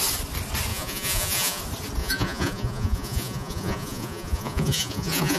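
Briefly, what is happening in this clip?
Drink preparation at a cafe counter: plastic cups, a blender jar and a metal pitcher knocking and clinking as they are handled, with liquid being poured into a cup.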